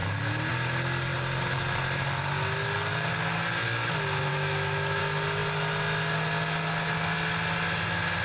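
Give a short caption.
850 hp 1968 Pontiac Firebird drag car's engine heard from inside the cabin.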